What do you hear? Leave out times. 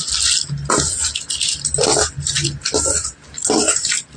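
Rice being tipped from a steel bowl into a steel pot of boiling water: irregular splashing and pouring, with sharp knocks of the steel bowl against the pot.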